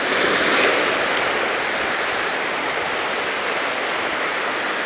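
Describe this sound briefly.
Ocean surf washing over a rocky shore.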